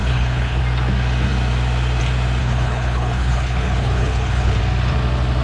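Compact tractor's engine running steadily, a low even hum.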